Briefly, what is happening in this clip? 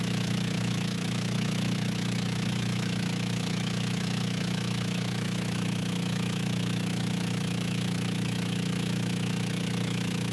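Engine of a motorized outrigger boat (bangka) running steadily and without change, a loud low drone.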